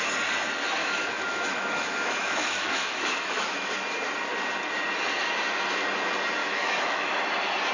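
Empty freight flatcars rolling past at close range: a steady, loud rumble and clatter of steel wheels on the rails, with a faint high whine held over it.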